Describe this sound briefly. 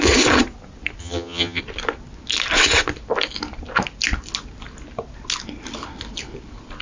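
Close-miked eating of soft tiramisu box cake: chewing and wet mouth sounds with many short sharp clicks, as a metal spoon taps and scrapes a clear plastic cake cup.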